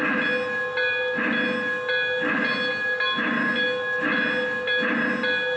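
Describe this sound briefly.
A Lionel Pennsylvania CC2 0-8-8-0 O-gauge steam locomotive model's onboard sound system playing steam-locomotive sounds while the model stands still.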